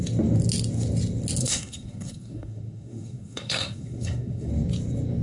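Small plastic and metal clicks and snaps as a plastic pencil sharpener is pried apart and its metal blade body pulled free of the housing. The sharpest snap comes a little under one and a half seconds in, and a smaller pair of clicks near four seconds.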